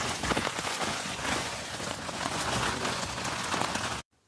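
Heavy rain beating on a tent, a dense crackling patter heard from inside, which cuts off suddenly near the end.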